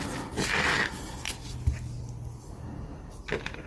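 Costume jewelry being handled and sorted: a short rustle about a second in, then a few light clicks and taps.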